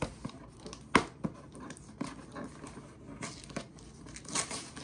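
Packing tape being picked at and torn off a cardboard box by hand, with scratching and rustling of the cardboard; a sharp click about a second in, and a longer rasp of tearing near the end.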